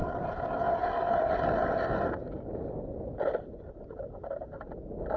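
Hand ice auger drilling through thin first ice: a steady grinding scrape of the blades for nearly three seconds that then stops. Two short knocks follow.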